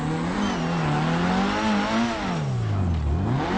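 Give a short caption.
Sports car engines. One runs steadily.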